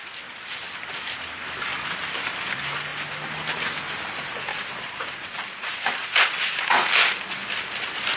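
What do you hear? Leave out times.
Wet splashing and slopping of liquid paint and mud being poured and smeared, coming and going.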